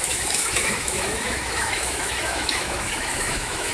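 Heavy rain pouring down steadily, an even hiss of rainfall on wet pavement.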